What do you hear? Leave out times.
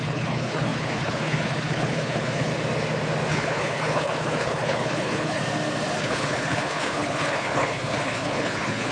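Diesel freight locomotives hauling a long train of hopper wagons: a steady low engine drone that grows louder as the train approaches.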